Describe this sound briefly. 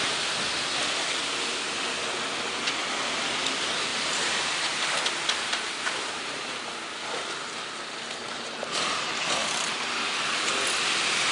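Rushing hiss of wet concrete pouring down a mixer truck's chute, with a few shovel scrapes.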